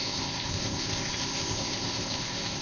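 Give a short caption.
Battered chicken pieces frying in hot oil in a stainless steel pan: a steady sizzle.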